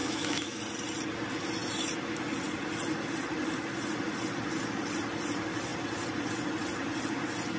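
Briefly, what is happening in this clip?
Metal lathe running while a hand file is worked against the spinning steel truck drop spindle, a steady rasping over the lathe's hum.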